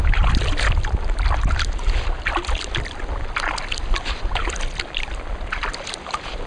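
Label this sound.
wind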